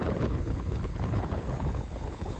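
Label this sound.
wind noise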